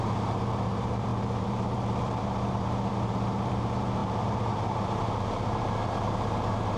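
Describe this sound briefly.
Vultee BT-13A's nine-cylinder Pratt & Whitney R-985 radial engine and propeller droning steadily in flight, heard inside the cockpit.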